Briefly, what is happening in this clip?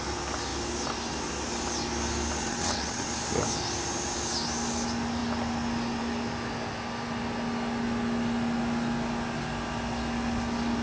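Steady mechanical hum.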